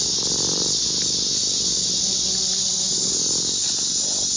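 Domestic cat purring close to the microphone, a low rumble that swells and fades in cycles of about a second, with a steady high hiss behind it.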